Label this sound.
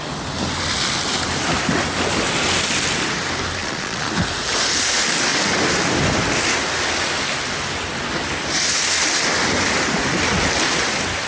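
waves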